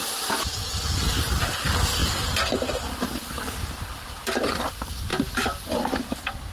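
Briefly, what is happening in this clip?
Raw mutton pieces frying in hot oil with onions and green chillies.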